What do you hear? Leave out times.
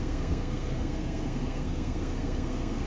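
Tracked excavator's diesel engine running steadily as it hoists an overturned tractor by a strap, a low even drone.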